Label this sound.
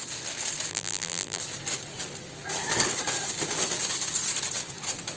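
bird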